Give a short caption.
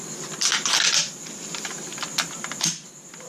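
Steel parts of an SKS rifle's action clicking and clacking as the rifle is handled and reassembled: irregular sharp metal clicks, a few coming in quick clusters.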